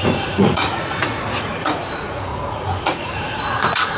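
A few sharp clicks and knocks as an electric wall fan's plastic housing and parts are handled, the loudest about half a second in, over a faint low hum.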